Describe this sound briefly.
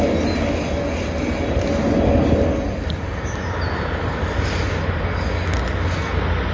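Steady low rumble of outdoor city background noise.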